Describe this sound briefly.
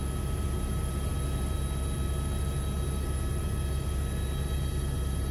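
Helicopter cabin noise in flight: a loud, steady drone of rotor and engine.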